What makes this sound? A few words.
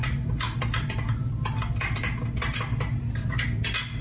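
pot stirring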